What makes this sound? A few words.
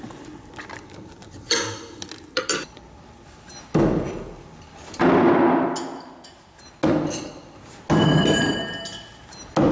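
knife throwing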